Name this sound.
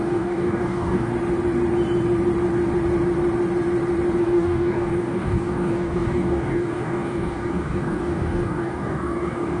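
machine hum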